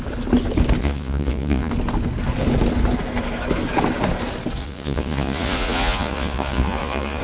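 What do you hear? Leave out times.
Specialized Stumpjumper mountain bike being ridden over rough trail: a steady run of knocks and rattles from tyres and frame over rocks and roots, above a low rumble.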